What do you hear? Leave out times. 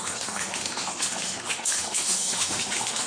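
Watery mutton curry boiling hard in a wide metal pot on full flame, a steady bubbling hiss dotted with many small pops and clicks, with a metal spatula stirring through it.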